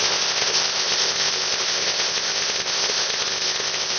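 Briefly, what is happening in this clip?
Weco Heaven firework fountain burning: a steady, loud rushing hiss of its spark jet with fine crackling throughout.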